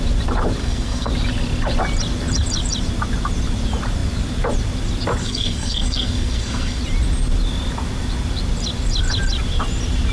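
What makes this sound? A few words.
bird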